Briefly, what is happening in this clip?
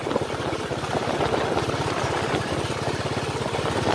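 A vehicle's engine running as it drives along a rough dirt track, with wind buffeting the microphone.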